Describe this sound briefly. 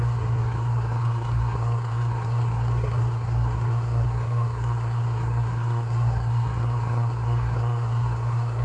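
Gradall excavator's engine running at a steady idle with an even low pulse.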